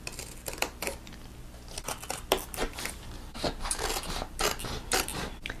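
Scissors cutting through poster board: a run of short, irregularly spaced snips.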